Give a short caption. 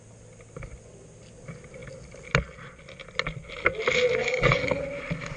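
Handling and movement noise on a rifle-mounted camera.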